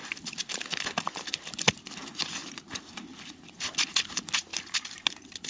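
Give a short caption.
Crunching and crackling of snow underfoot and rustling clothing as a person shifts and pulls fishing line up by hand on snowy ice: a dense run of quick, irregular crackles that starts abruptly.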